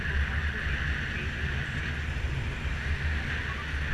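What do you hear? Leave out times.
Wind buffeting the microphone of a camera on a moving bicycle, a steady low rumble with tyre and road noise and a hiss that swells and fades.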